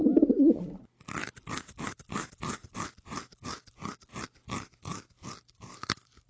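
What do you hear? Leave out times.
A string of animal sounds.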